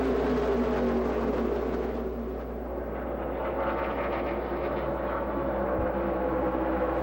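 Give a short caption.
A pack of NASCAR Cup stock cars' V8 engines running at full throttle, many engine notes blending together and dropping in pitch as the field sweeps past.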